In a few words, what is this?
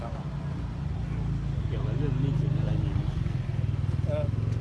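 vehicle engine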